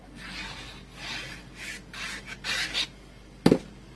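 A glue stick rubbed across card stock in several quick strokes. About three and a half seconds in comes one sharp knock, the loudest sound.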